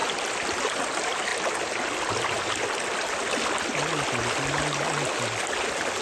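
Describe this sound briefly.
Shallow stream running over a stony bed: a steady rush of flowing water.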